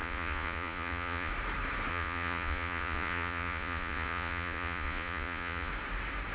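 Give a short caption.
Steady rush of wind and road noise from a motorcycle cruising at speed, heard from a helmet-mounted camera, with the Honda CBF500's parallel-twin engine running steadily underneath.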